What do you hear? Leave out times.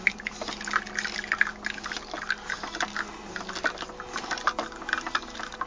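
Wacaco Nanopresso portable espresso maker being hand-pumped.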